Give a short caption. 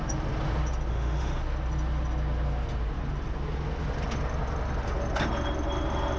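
Knocks and clicks from inside a U650 tractor cab.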